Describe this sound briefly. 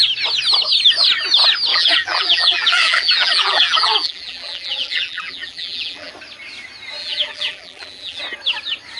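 Flock of native chickens calling, a dense stream of quick high chirps and clucks.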